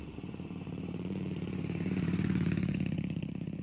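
Harley-Davidson V-twin motorcycle engine running with an evenly pulsing exhaust note, swelling louder toward the middle and easing off near the end.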